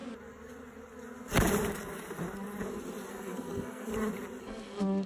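A mass of honey bees buzzing close by as they cling to and crawl over a queen cage, a steady humming drone. A sharp knock about a second in is the loudest sound.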